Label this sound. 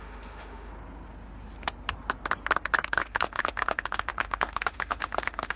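clapping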